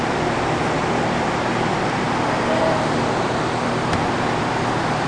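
Steady background hiss of a large indoor exhibition hall, with faint voices murmuring in the distance.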